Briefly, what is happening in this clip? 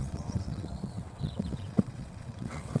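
Hoofbeats of a young horse cantering loose on a sand arena and jumping a fence, a run of uneven thuds with a few sharper strikes.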